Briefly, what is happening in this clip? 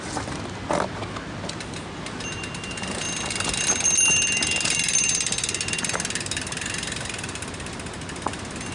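Mountain bike's rear freehub ratcheting in a rapid run of fine clicks as the wheel rolls without pedalling.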